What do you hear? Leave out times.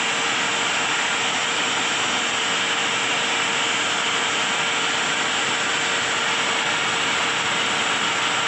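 Angle grinder fitted with a wire cup brush running steadily against rusted refrigerator sheet metal, scouring off the rust.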